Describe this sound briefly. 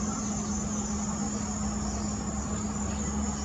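Steady high-pitched insect chorus over a constant low hum.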